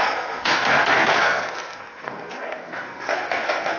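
Paintball fire: three sharp, loud cracks in quick succession about a second in, echoing in a plywood bunker, then fainter scattered taps.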